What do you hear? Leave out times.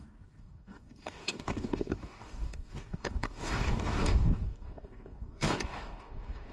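Dry marsh grass and blind cover rustling as a hunter moves and swings a shotgun up.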